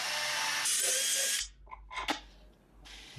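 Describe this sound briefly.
A cordless drill running in short bursts while winding steel wire around a threaded rod into a coil spring, with many sharp metal clicks and scrapes from the wire and tools.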